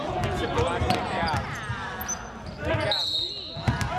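A basketball bouncing on a wooden gym floor, a few irregular low thumps, under voices echoing in the hall. About three seconds in there is a short, steady high tone.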